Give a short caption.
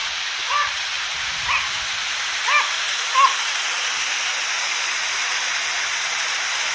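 Water rushing steadily through a canal lock, pouring over and through the lock gates into the chamber.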